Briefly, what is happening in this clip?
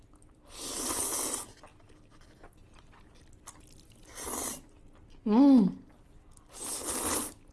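Samyang fire noodles being slurped up by mouth from chopsticks.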